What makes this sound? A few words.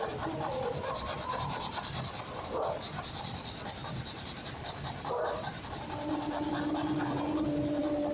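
marker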